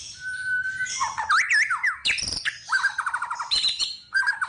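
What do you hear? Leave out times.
White-rumped shama (Medan-type murai batu) singing loudly and continuously.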